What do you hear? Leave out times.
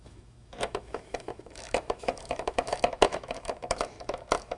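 Socket ratchet clicking as a 10 mm nut is backed off the bottom of a grille shutter assembly.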